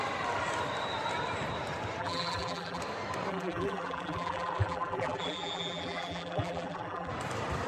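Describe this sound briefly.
Indoor volleyball game sounds echoing in a large gym: the ball struck and hitting the floor, players calling to each other and spectators shouting, with short high sneaker squeaks on the hardwood court coming and going.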